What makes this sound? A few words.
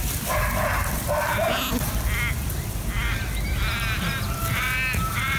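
animal call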